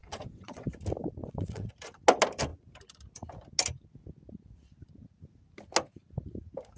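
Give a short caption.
Irregular knocks, clicks and clatters of hard objects being handled.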